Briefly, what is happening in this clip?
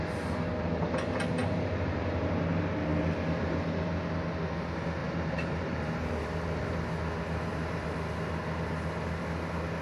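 Wacker Neuson 50Z3 mini excavator's diesel engine running steadily while the boom is raised and the upper structure slews.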